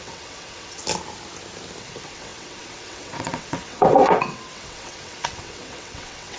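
Silicone spatula stirring wet cocoa batter in a glass bowl: soft scrapes, then a short loud burst of squelching with a light clink against the glass about three and a half seconds in.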